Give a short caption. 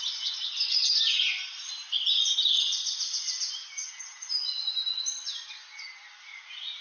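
Small songbirds singing: a run of high trilled and chirping phrases with short pauses between them.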